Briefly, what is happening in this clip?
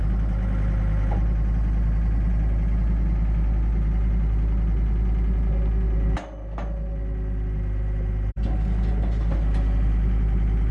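John Deere skid steer loader's diesel engine running steadily while it works a bale slicer attachment through a hay bale.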